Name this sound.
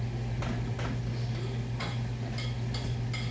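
fork and plate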